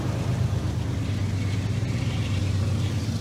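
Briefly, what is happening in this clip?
Norfolk Southern diesel-electric freight locomotives passing close by under load.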